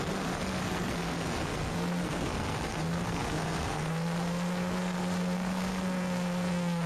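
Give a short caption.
Banger race car's engine running hard, heard from inside the car over a dense noise of rattling and road noise. Its note falls and rises again several times as the throttle is lifted and reapplied through the corners.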